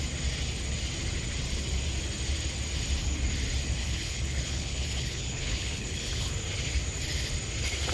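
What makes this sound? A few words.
insects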